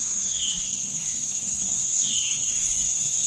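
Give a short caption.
Steady high-pitched drone of insects.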